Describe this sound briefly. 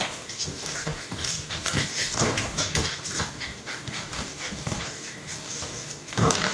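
Six-week-old puppies play-fighting, with small puppy yips and growls and their claws scrabbling and clicking on the wooden floor.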